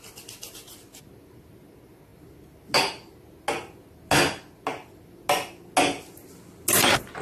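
A knife stabbing air vents through an egg-washed puff-pastry pie lid, its blade knocking sharply against the pie dish beneath about seven times over four seconds, the last knock the loudest. A few faint soft strokes come first.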